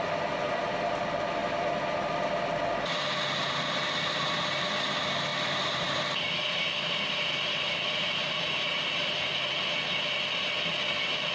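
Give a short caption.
Metal lathe running under load, its tool taking a heavy roughing cut along the outside of a steam pump cylinder liner, a steady cutting noise with a few held whining tones. The sound changes abruptly a few times.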